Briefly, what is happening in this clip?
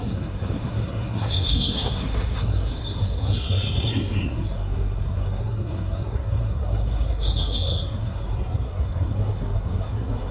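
Birds chirping and trilling, over a low steady rumble.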